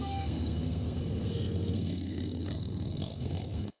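Motorcycle engines of a rally ride running loud as bikes pass, a deep low rumble with some revving. The sound cuts off suddenly near the end.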